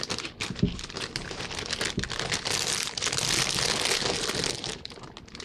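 Plastic chip bag crinkling and rustling as it is handled and shaken, with dense crackling that is loudest around the middle.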